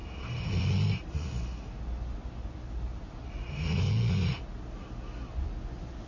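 A sleeping dog snoring: two slow snores, about a second in and again about four seconds in, each a low rumble with a breathy hiss.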